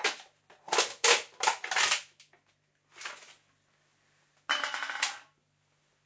CRUSHING BEER CANS
Beer cans being crushed underfoot and put in recycling bin
crackle, crunch